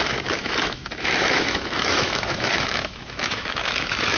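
Brown masking paper crinkling and rustling as hands press and tuck it around a motorcycle fuel tank, in several uneven swells.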